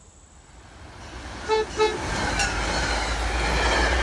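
MBTA commuter train's horn gives two short toots, then the train runs past loudly, its noise building into a steady low rumble.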